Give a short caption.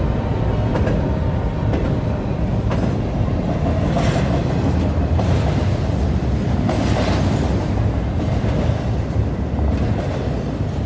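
Double-stack intermodal freight train's well cars rolling past close by: a steady rumble of steel wheels on rail, with sharp clacks repeating irregularly as the wheel trucks go by.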